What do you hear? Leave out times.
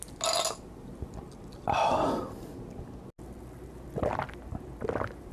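Close-miked gulping of carbonated soda drunk straight down from a glass.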